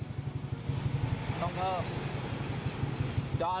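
Modified scooter's single-cylinder engine idling steadily at about 1,300–1,500 rpm with a fast, even low pulse.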